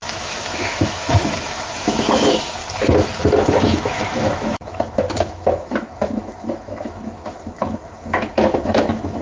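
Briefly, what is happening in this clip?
Plastic spatula stirring and scraping thick curry gravy in a nonstick pot.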